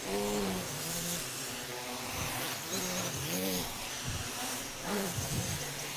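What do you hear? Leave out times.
Quadcopter propellers whirring, their pitch swooping up and down again and again as the motors speed up and slow down to hold and catch the quads in the air.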